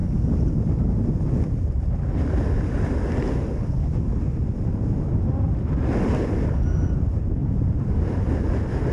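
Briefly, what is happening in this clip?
Wind rushing over a GoPro action camera's microphone at speed down a ski slope, a steady low rumble.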